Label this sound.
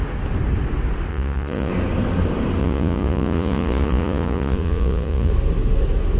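wind noise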